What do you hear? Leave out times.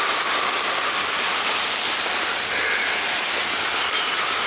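Water spraying steadily onto dry sugarcane mulch and young vegetable plants, a continuous rain-like patter and hiss as the new no-dig bed is soaked for its first watering.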